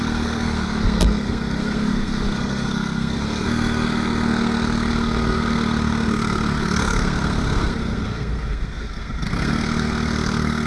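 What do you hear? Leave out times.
Racing kart engine running close up, a steady high engine note that holds its pitch with little change.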